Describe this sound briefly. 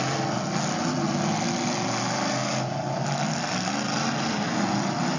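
Engines of several demolition derby cars revving and running together, their pitch rising and falling over and over as they push through the mud.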